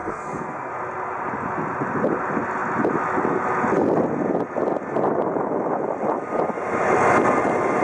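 Class 66 diesel-electric locomotive accelerating under power, its EMD two-stroke V12 diesel engine running hard. The engine grows steadily louder as the locomotive approaches and draws level near the end.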